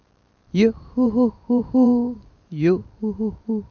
Sound effects > Human sounds and actions
Ich bin gemein -Grerman
female, voice, talk, gernan